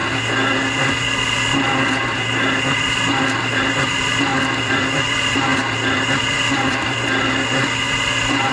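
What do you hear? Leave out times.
Horizontal milling machine cutting a brass connecting rod with a long-overhanging end mill: a steady spindle whine with the hiss of cutting and coolant spray. The tool runs steadily despite sticking out far from its holder.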